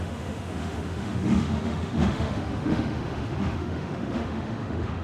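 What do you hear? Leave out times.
Freight train of covered hopper cars rolling past close by.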